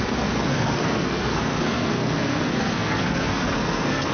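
Steady city street traffic noise, an even wash of engine and tyre sound with no single event standing out.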